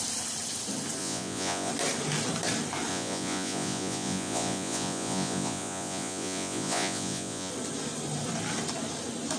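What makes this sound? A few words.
cooking pot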